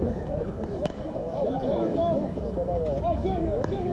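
Many voices of players and onlookers talking and calling out, with one sharp crack about a second in: a softball bat hitting the ball.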